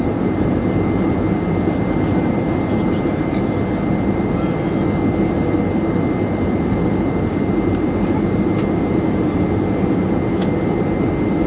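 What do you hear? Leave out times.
Airbus A320 cabin noise on approach to landing, heard inside the cabin by the wing: a steady drone of the engines and airflow, with a thin, high steady whine over it.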